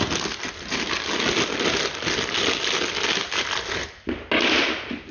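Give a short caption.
Plastic packaging crinkling and rustling as it is handled. It comes as a few short rustles.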